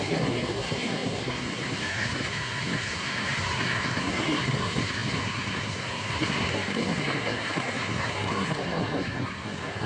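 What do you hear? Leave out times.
Hino bus diesel engine running loud through an aftermarket racing exhaust, a continuous coarse, pulsing exhaust note heard from just behind the tailpipes.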